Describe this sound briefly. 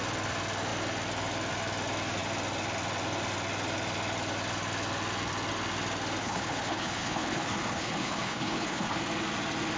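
Harbor Freight 11 HP single-cylinder gas engine being pull-started: a first burst of noise, a brief lull.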